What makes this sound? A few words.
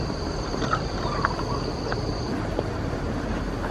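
insects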